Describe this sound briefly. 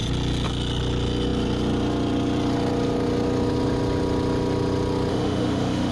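Harbor Freight gasoline inverter generator running steadily under load.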